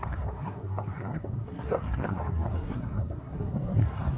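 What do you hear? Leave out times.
Water moving with a low, uneven rumble and faint gurgling, as around sharks thrashing in shallow water.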